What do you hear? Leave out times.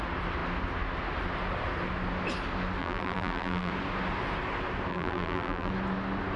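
Steady airport jet noise: an even roar of jet engines with low engine hums slowly drifting in pitch. It holds at one level and does not build.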